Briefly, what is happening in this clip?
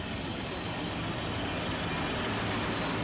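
First-generation diesel multiple unit running slowly past at close range: a steady drone of its underfloor diesel engines mixed with wheel and rail noise as the cars go by.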